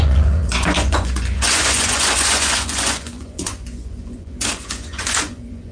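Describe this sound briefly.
Handling noises as floral foam blocks are fitted into a basket lined with plastic foil.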